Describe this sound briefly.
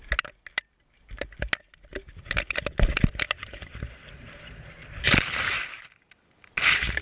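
Handling noise from a GoPro mounted on a foam toy plane being carried through tall grass: many sharp clicks and knocks.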